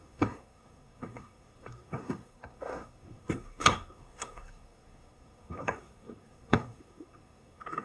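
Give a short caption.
Small kitchen knife cutting carrots on a plastic cutting board: irregular sharp knocks as the blade cuts through and hits the board, with short pauses between cuts.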